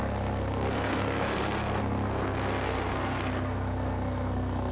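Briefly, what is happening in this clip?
Airboat's engine and air propeller running loud and continuous.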